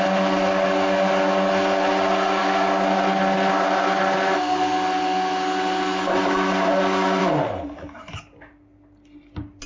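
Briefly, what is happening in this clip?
Robot-Coupe immersion blender running steadily in a saucepan, blending a chocolate ice cream base smooth.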